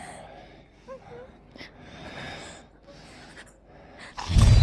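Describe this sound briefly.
A person gasping and breathing raggedly in short uneven breaths, a few with a low voiced catch.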